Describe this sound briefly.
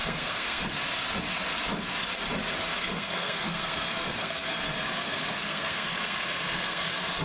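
GWR 2884 class 2-8-0 steam locomotive No. 3850 passing close with a train, its steam hissing steadily.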